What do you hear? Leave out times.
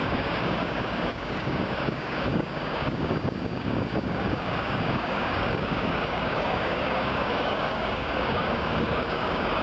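Steady street traffic noise mixed with wind blowing on the microphone.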